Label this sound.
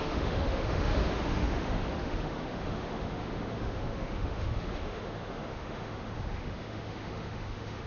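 wind and waves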